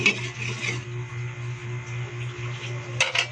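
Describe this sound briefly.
A spatula stirring coconut milk in a stainless steel pot.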